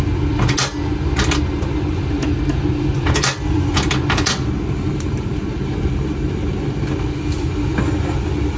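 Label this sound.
stove burner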